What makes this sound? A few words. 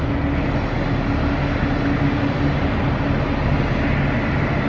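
ship engine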